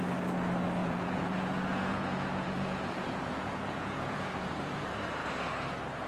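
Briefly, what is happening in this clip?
Hawker Beechcraft 400XP business jet on landing approach, its twin turbofans making a steady jet noise.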